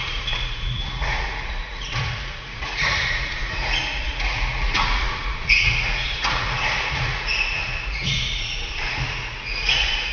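Squash court sounds between points: rubber-soled shoes squeaking on the hardwood floor and the squash ball bouncing and being knocked about, each sound echoing in the large hall.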